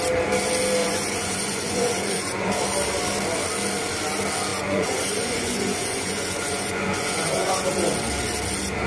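Laser marking machine engraving aluminium bird leg rings: a steady hiss over a low hum, the high part of the hiss dropping out briefly about every two seconds.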